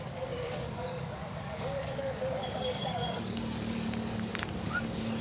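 Small birds chirping in quick runs of short, falling high notes over faint voices. A little past halfway a low, steady hum sets in.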